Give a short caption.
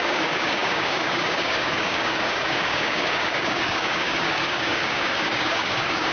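Shower running, a steady spray of water falling.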